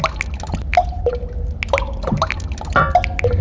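Water drops falling and plinking at uneven intervals, some leaving a short ringing tone, over a steady low rumble: a composed dripping soundscape.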